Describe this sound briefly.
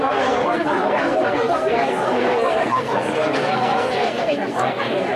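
Crowd chatter: many people talking at once in overlapping conversations, at a steady level.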